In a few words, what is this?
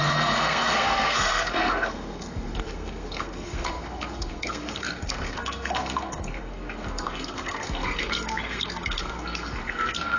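hot air gun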